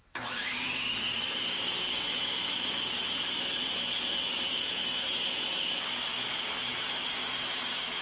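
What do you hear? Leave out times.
Homemade belt grinder running as a steel knife blank is ground against the abrasive belt.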